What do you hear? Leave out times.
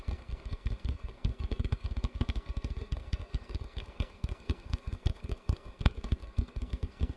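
Fingers tapping rapidly on a hollow plastic toy bucket held close to the microphone.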